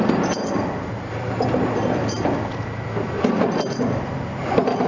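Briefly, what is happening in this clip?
Hydraulic system of an Altec DC47TR digger derrick working as its boom is swung and positioned.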